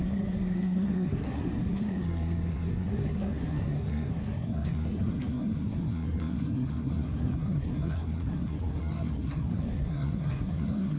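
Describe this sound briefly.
Optare Tempo single-deck bus's diesel engine heard from inside the passenger saloon, idling steadily at traffic lights.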